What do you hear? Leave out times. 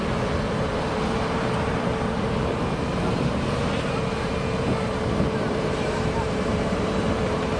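Fire engine's engine and pump running steadily, with water spraying from the hoses.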